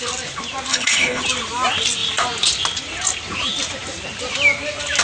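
A few sharp, unevenly spaced chopping knocks of a blade cutting chicken meat, with live chickens clucking in the background.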